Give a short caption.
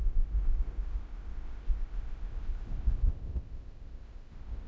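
Wind buffeting the camera microphone: a loud, gusty low rumble.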